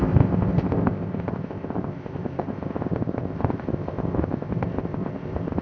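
Road and wind noise inside a moving car at speed: a steady rush with a low drone underneath.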